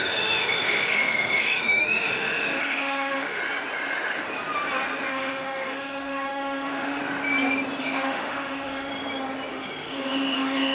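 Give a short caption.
Amtrak GE P42DC diesel locomotives drawing near and passing.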